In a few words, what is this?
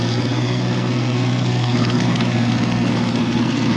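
engine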